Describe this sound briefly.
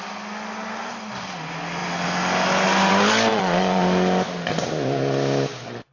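Rally cars at full throttle on a gravel special stage, passing one at a time in four short shots that cut off abruptly between them. Each engine rises in pitch as the car nears and drops as it goes by.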